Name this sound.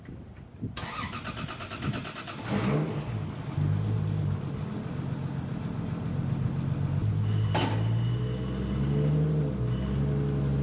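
car engine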